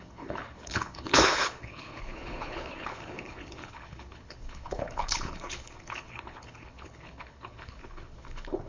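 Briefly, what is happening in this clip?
Close-miked eating of spicy cold noodles and kimchi.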